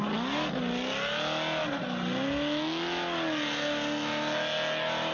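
Engine of an extreme hill-climb buggy revving hard, its pitch swooping down and up again and again as the spinning wheels dig into loose dirt, with a steady rush of spinning tyres and flung soil.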